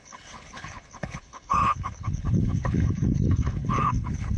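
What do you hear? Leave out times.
Chickens clucking in a few short, separate calls.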